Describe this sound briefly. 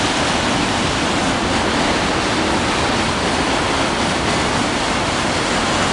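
Freight train of tank wagons rolling past: a steady rumble and hiss of steel wheels on the rails.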